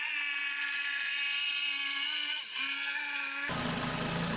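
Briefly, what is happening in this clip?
Handheld electric power tool running in bursts, its motor whine shifting up and down in pitch and cutting out briefly several times.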